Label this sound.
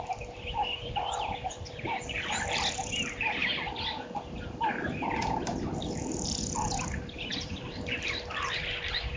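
birds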